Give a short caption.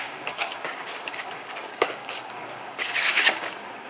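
Kitchen handling sounds: scattered clicks and knocks as a paper plate of sopapillas is handled.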